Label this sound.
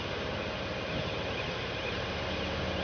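diesel engine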